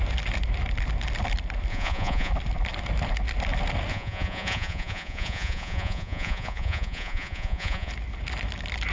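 Azub recumbent trike rolling through snow and slush: tyres hissing with many small crunches and clicks, over a low wind rumble on the microphone.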